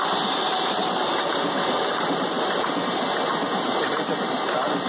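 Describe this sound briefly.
Roland 200 two-colour sheetfed offset press running: a steady, dense mechanical clatter with faint ticks throughout as sheets are fed, printed and delivered.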